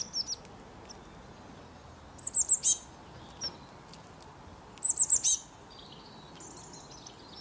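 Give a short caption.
Small songbirds chirping.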